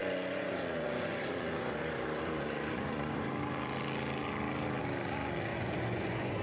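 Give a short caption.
Supercharged LS V8 (LQ4 with an LSA supercharger) of a tractor-tired mud Jeep revving up and down as it churns through water.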